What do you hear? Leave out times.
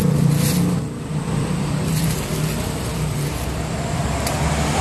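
Motor vehicle engine sound.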